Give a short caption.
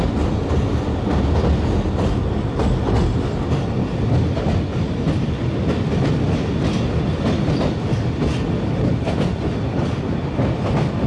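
Pakistan Railways passenger train heard from aboard, running steadily: a continuous rumble of wheels on rails with clickety-clack from the rail joints.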